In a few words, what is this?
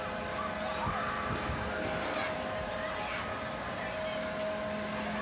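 amusement ride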